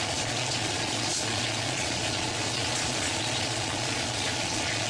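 Stovetop cooking noise: a steady hiss with scattered light crackling from the lit portable gas burner and the pan of pork and onions just starting to heat, over a low steady hum. There is one small knock about one and a half seconds in.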